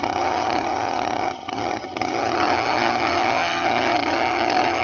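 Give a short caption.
Stihl 070 two-stroke chainsaw running, ripping a log lengthwise into slabs.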